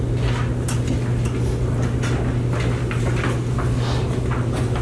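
Meeting-room background: a steady low hum with scattered small clicks and rustles of handling.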